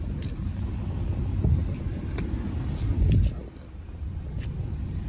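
A car door being opened: clicks of the handle and latch, and a heavy thump about three seconds in as the door unlatches and swings open, over a steady low rumble.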